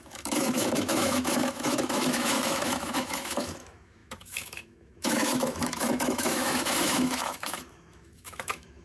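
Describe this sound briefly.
Thick humidifier-grown freezer frost being scraped and chipped off a freezer's plastic wall with a metal scraper and a knife.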